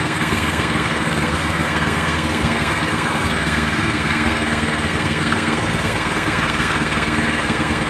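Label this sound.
tiller engine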